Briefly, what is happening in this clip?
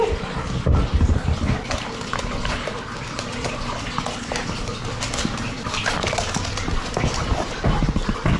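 Six-week-old cavapoo puppies barking and whimpering as they play, with many short clicks and taps as they move on a hard floor.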